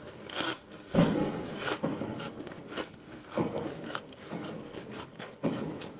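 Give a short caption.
Packed shaved-ice balls being bitten and chewed close to the microphone: a quick, irregular run of crisp crunches, with a few louder bursts along the way.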